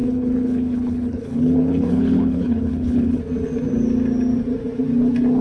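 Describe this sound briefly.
Side-by-side UTV engine running steadily while driving a dirt trail, heard from on board.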